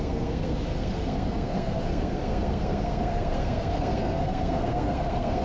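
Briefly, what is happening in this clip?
MTR Tuen Ma Line C-train (metro EMU) pulling out of an underground station platform.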